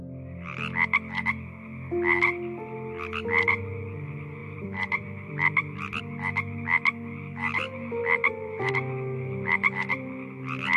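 Toads croaking: short, clicking calls repeated about twice a second, starting about half a second in.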